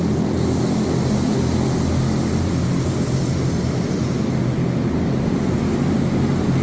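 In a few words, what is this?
race car engines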